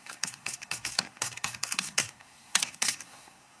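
Computer keyboard typing: a rapid, irregular run of about fifteen keystrokes as a password is entered, stopping about three seconds in.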